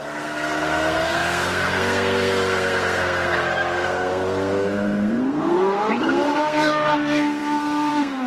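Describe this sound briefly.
Performance car engines revving, the pitch climbing and falling.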